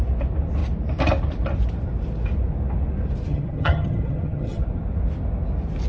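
A few light clicks and knocks as a new outer tie rod end on a Toyota 4Runner is worked by hand into the steering knuckle, over a steady low rumble.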